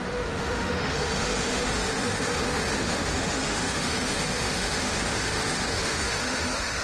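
Ventilation fans restarting after the fire alarm panel is reset, releasing the fire shutdown: a steady rush of air with a low hum, which grows fuller about a second in and then holds.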